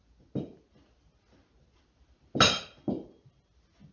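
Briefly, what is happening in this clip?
Plates and cutlery clinking and knocking on a set dining table as roast chicken is served onto plates.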